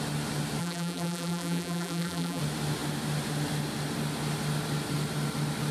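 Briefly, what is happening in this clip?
Cummins diesel engine of an 800 kW Elcos generator set that has just started.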